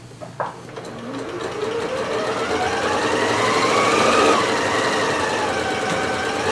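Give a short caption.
Electric sewing machine stitching through layered fabric.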